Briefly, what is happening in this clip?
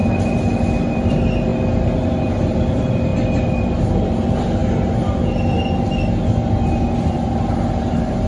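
Inside the carriage of a Kawasaki C151 metro train slowing into a station.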